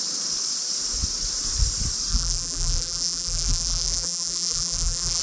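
Steady high-pitched insect chorus, with soft low rumbles on the microphone from about a second in and one sharp click near the end.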